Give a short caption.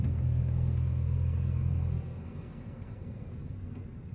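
Car interior noise while driving: a steady low engine and road drone that eases off several times and comes back, with a few faint light clicks.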